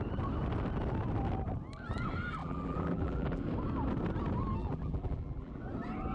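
Steel roller coaster train running at speed through its inversions, with heavy wind buffeting the microphone and a steady rumble. Riders' wavering screams and whoops rise over it several times.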